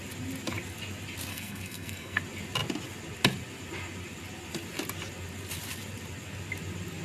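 Metal ladle knocking and clinking against a large aluminium cooking pot as it scoops through broth, meatballs and fried tofu. The light taps come irregularly, the sharpest about three seconds in, over a faint steady low hum.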